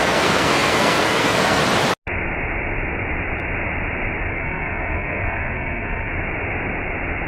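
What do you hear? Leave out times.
Waterfall noise.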